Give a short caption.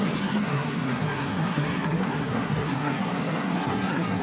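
Electric-hauled express passenger train running through the station below, a steady, unbroken rumble of coaches on the rails with a low, even hum under it.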